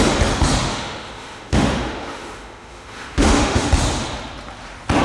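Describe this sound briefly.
Gloved punches landing on a hanging heavy punching bag.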